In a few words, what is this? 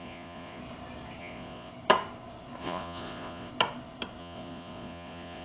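glassware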